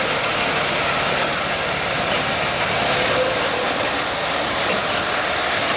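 Toyama Chiho Railway DM-13 track motor car hauling a flatcar with a mini excavator past at slow speed: a steady engine running under the rumble of wheels on the rails.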